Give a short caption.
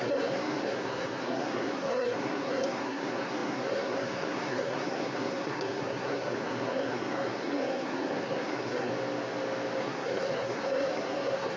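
Steady mechanical hum of refrigerated glass-door drink coolers, their fans and compressor running with a constant tone. There are a couple of faint ticks.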